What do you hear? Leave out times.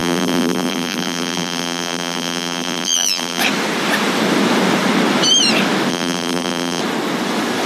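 Gulls calling.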